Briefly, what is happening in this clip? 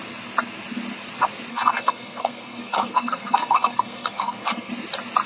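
Irregular light clicks and scratching of fingers and fingernails working over a cloth-covered watchmaker's bench pad, over a low steady hum.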